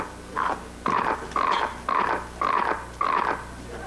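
A series of about seven short animal-like growls, evenly spaced roughly half a second apart, made for an unseen creature inside a large wicker basket.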